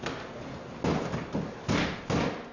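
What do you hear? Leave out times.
Irregular plastic knocks and clatter as a small plastic cover piece is worked into place at the back of a blender sound enclosure, around the power cord: about a dozen sharp knocks.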